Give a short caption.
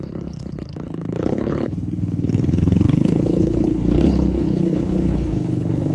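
Yamaha Raptor sport quad's single-cylinder engine revving as it is ridden along the road, its pitch rising and falling several times.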